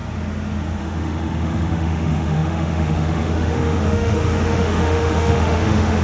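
Steady low engine hum that grows gradually louder, over faint crowd chatter.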